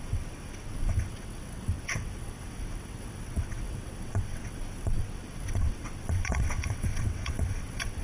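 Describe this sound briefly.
Camera handling noise: irregular sharp clicks and light knocks with dull low thumps as the camera and helmet are moved about.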